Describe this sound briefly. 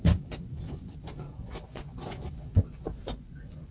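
Scattered knocks and clicks of small household objects being handled and set down during tidying.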